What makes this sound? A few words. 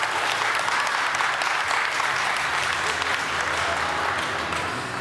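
applause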